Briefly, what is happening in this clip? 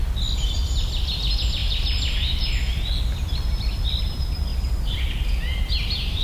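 Birds singing.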